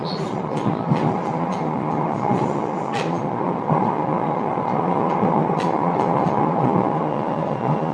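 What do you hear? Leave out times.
Running noise inside a motor car of a JR Kyushu 303 series electric train: rumbling wheel-and-rail noise with rail-joint clicks.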